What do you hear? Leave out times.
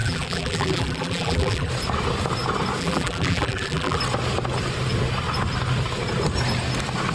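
Planter row unit running through the field, its spiked row-cleaner wheels churning through corn and wheat residue and soil, over a steady low drone of the machinery.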